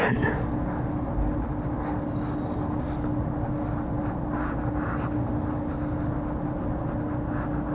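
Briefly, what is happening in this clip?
Palomino Blackwing graphite pencil sketching on sketchbook paper: soft, faint scratching strokes of shading and line work, over a steady low hum.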